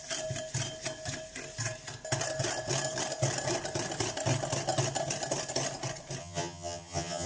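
Wire balloon whisk beating instant coffee, sugar and hot water in a glass bowl, the wires clicking rapidly against the glass. The mixture is still thin and dark, at the start of being whipped into dalgona foam.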